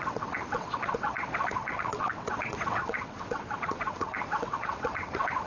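Ducks quacking in a rapid, irregular run of short calls, several a second.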